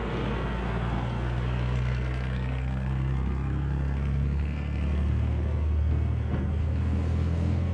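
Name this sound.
truck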